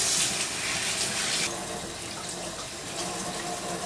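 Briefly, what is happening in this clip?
Kitchen tap water pouring into a stainless steel sink and over pork bones in a metal mesh strainer while they are rinsed and rubbed clean by hand.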